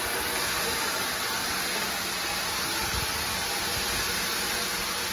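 Steam locomotive D14 10 standing at the platform, hissing steam steadily.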